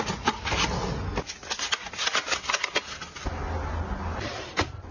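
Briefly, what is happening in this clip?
Close-up handling sounds of household goods being put away: plastic-wrapped packs knocked and rustled into a plastic bin, and wire-mesh and plastic storage drawers slid in and out with scrapes and clicks. The sounds are a quick run of short knocks and clicks mixed with scraping.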